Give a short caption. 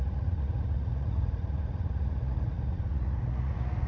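Motorcycle engine idling steadily while the bike waits at a junction: a low, even hum.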